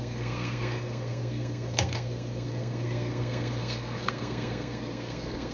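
Crown 52-inch ceiling fan running: a steady low motor hum with a soft rush of air from the blades. A few sharp clicks break in, the loudest about two seconds in with another just after it and a fainter one past four seconds.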